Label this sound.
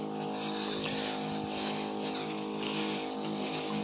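sprayer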